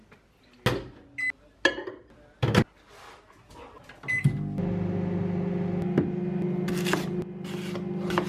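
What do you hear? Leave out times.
Knocks and clatter of kitchen handling, two short beeps as a Daewoo microwave oven's buttons are pressed.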